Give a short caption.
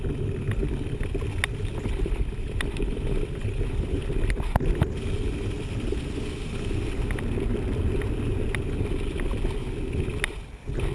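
Mountain bike riding fast down a dirt forest trail, heard from a camera on the handlebars: a steady, muffled low rumble of tyres on the trail and wind, with scattered clicks and rattles from the bike.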